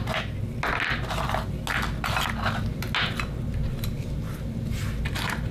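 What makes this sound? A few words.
oyster shells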